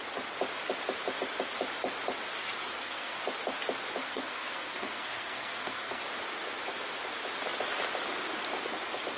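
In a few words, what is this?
woodpecker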